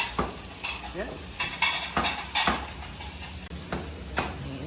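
Kitchen utensils clinking and knocking: about nine irregular sharp knocks, a spoon against a glass bowl and tools on a steel counter.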